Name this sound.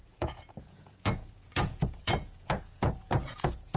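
cleaver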